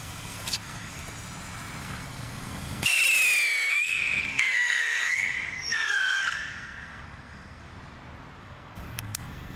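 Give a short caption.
Funke three-stage rocket whistling in flight.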